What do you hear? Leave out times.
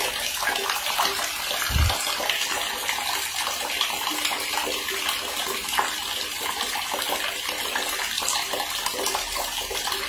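Water running steadily into a bathtub, with a few faint low thuds scattered through it.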